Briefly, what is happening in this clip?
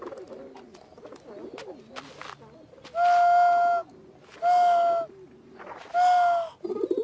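Pigeons cooing softly.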